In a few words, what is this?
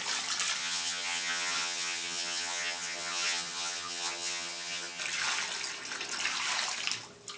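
water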